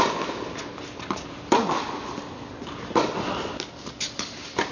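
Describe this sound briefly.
A tennis rally on a hard court.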